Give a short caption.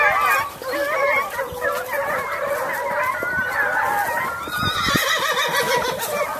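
A pack of foxhounds in full cry, many voices baying at once in a continuous overlapping chorus, the sound of hounds running on a scent.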